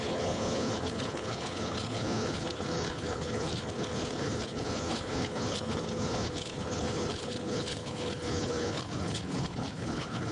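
Snowmobile engine running steadily at trail speed, with wind buffeting the microphone and rapid clicking rattles. About nine and a half seconds in, the engine note changes to a lower tone.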